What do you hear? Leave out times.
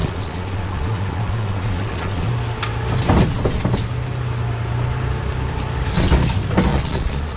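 Jeep Cherokee's engine running steadily as it tows a loaded log arch over rough woodland ground.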